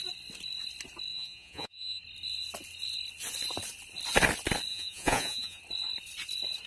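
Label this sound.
cast net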